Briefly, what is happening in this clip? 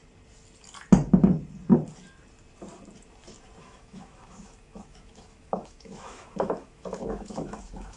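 Wooden spoon stirring thick bhajia batter in a glass bowl, knocking and scraping against the glass.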